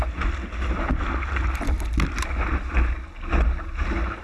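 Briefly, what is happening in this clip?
Wind buffeting the microphone of a camera mounted on a surfboard, with water rushing and splashing under and around the board as a kiteboarder rides a wave. Spray and chop make many sharp ticks and splashes over a constant low rumble.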